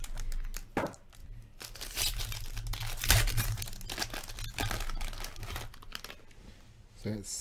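Foil wrapper of a hockey card pack being torn open and crinkled by hand, a run of crackling rips with the loudest about three seconds in.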